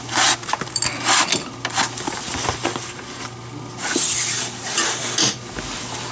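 Leather lace being pulled through a baseball glove's web: a series of short swishing rasps, about half a second each, with a few light clicks in between.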